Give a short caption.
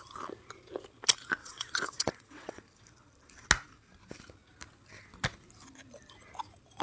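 Close-miked biting and crunching of a hard, brittle bar: irregular sharp cracks, a few much louder snaps, and wet chewing in between.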